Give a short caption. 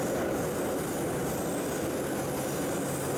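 Saint Petersburg metro train heard from inside the car while running through the tunnel: a steady rumble of wheels on rail and tunnel noise, with a constant whining tone over it.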